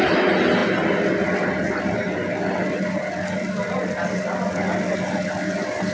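Dark spice paste frying in oil in a pan, a soft steady sizzle as a spatula stirs it, with a faint steady hum underneath. The paste is being fried down until its water is cooked off and it turns oily.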